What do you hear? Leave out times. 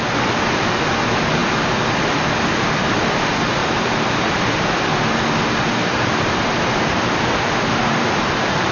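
Railway station platform ambience.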